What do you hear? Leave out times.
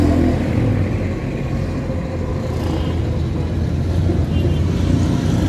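Steady low rumble of a car's engine and tyres, heard from inside the moving car, with street traffic around it.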